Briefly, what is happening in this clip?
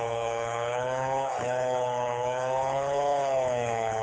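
A 070 two-stroke chainsaw running flat out while ripping lengthwise through a log to cut boards.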